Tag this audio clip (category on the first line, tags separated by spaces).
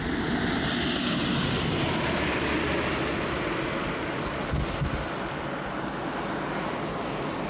Soundscapes > Urban
car city driving tyres